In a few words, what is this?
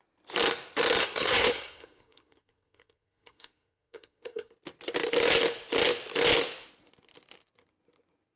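impact driver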